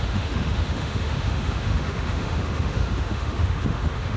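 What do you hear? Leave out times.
Low, uneven rumble of wind buffeting the phone's microphone, mixed with the engine and tyre noise of cars moving on the pavement.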